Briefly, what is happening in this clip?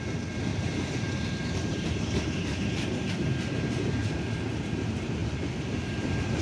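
BNSF freight train passing close by.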